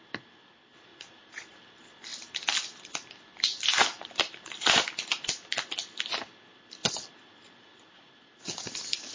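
A baseball card pack wrapper being torn open and crinkled by hand: a run of sharp rustling, tearing bursts from about two to six seconds in, a couple of single clicks, and more crinkling near the end.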